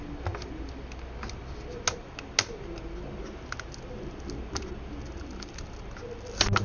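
Scattered light clicks and taps of hands and tools on a laptop motherboard, with a louder knock near the end.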